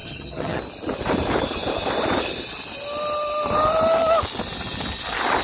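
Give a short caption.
Zip-line ride: steady rushing wind noise and the trolley running along the steel cable.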